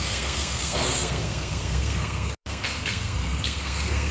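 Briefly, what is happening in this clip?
A 150-bar pressure washer spraying snow foam onto a scooter: a steady hiss of spray over a low rumble.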